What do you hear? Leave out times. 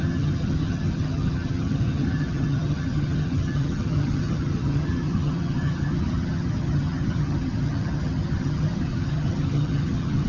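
Steady low rumble of a Coaster commuter train running along the line, heard from inside the passenger coach.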